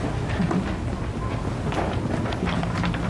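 Scattered footsteps and light knocks over low room noise, irregular and with no steady rhythm.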